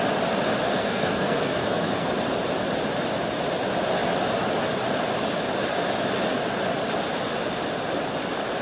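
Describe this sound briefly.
Ocean surf: a continuous wash of breaking waves, steady, with gentle slow rises and falls in level and no single crash standing out.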